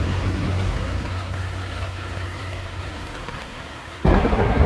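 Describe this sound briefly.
Rain falling steadily and slowly fading.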